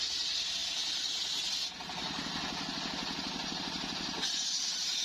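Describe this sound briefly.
Homemade circular sawmill's large blade ripping logs lengthwise, with the motor driving it running continuously.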